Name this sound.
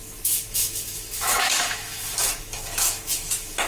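aluminium foil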